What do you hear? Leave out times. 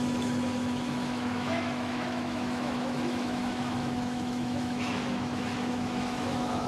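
30-ton-per-day flake ice machine running: a steady, loud machine hum with a constant tone, with a few brief hissing swells over it.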